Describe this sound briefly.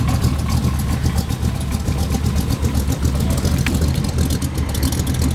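Hot rod roadster's engine idling steadily.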